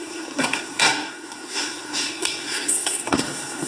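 Clicks and knocks from a caged work lamp being unplugged and its plug pulled from the outlet: a few sharp clicks, the clearest about a second in and another near the end, over a faint steady hum.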